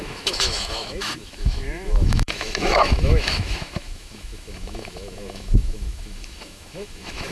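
Indistinct voices talking with a low rumble of wind on the microphone, and a single sharp thump about five and a half seconds in.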